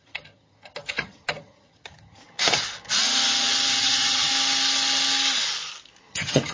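Cordless electric screwdriver running steadily for about two and a half seconds, backing out the screw that holds a set-top box's circuit board down. Small handling clicks come before it and a couple of sharp knocks just after it stops.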